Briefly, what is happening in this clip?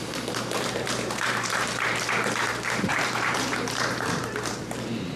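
Light, scattered clapping from a congregation.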